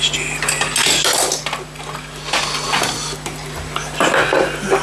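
Small metal watchmaker's tools and watch parts clicking and clinking against a brass work plate. There is a cluster of sharp clinks about a second in, a few single taps, and another cluster about four seconds in.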